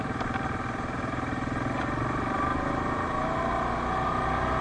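Yamaha Kodiak 700 ATV's single-cylinder engine running at low trail speed, picking up slightly in the second half, with a couple of faint clicks early.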